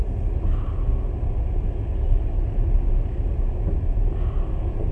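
Moving passenger train heard from inside the carriage: a steady deep rumble of the wheels running on the rails.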